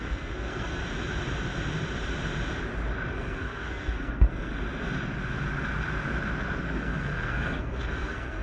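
Wind rushing over a pole-mounted action camera's microphone in paraglider flight: a steady noise, with one brief thump about halfway through.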